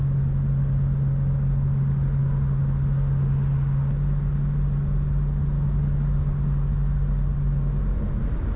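Cabin drone of a 1951 Hudson Hornet cruising at highway speed: a loud, steady low hum from its straight-six engine and drivetrain over road noise. The hum wavers briefly near the end.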